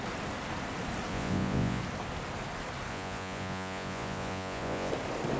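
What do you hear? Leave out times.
Steady rain with deep rolling thunder rumbling several times over it.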